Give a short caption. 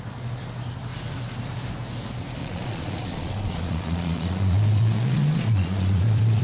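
Garden hose spray nozzle hissing steadily onto plants.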